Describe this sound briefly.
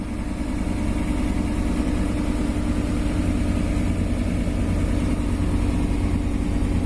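Mercedes-Benz 1417 truck's diesel engine idling steadily during a warm-up run after standing unused for a long time, heard from inside the cab.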